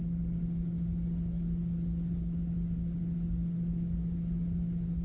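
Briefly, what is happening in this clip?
Boeing 737-700's CFM56-7B27 jet engines running at taxi power, heard inside the cabin from a window seat over the wing.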